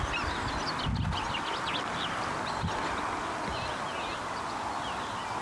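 Wild birds calling and chirping, with a steady outdoor hiss and a couple of low wind buffets on the microphone, the strongest about a second in.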